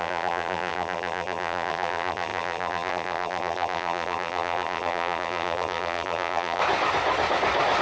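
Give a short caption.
Steam locomotive hauling a train of passenger coaches past.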